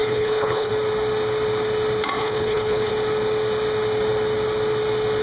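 Shop dust extractor hooked up to the miter saw running on with a steady hum after the cut, with a light knock of cut boards being handled about two seconds in.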